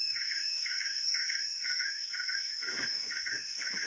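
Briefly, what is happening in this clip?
Insects calling in a tropical plantation.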